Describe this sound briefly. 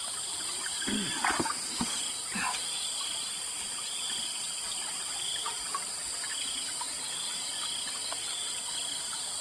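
Insects chirping steadily in a high, even chorus, with a regular repeated chirp, over the trickle of a small shallow stream.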